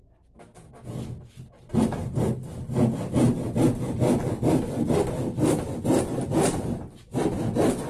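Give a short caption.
Hand saw cutting through a sheet of plywood, in runs of quick back-and-forth strokes broken by a few short pauses.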